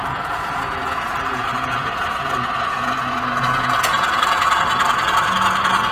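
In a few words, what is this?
model locomotive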